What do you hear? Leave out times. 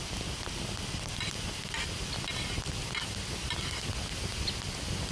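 Scattered sharp clicks and crackles: a spoon clinking and scraping in a metal mess tin, with a campfire crackling.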